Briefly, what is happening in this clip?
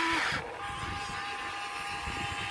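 Huina 1593 radio-controlled excavator's small electric motors and gearboxes whining as it swings the cab and works the boom and bucket.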